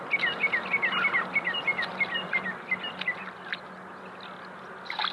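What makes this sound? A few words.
bird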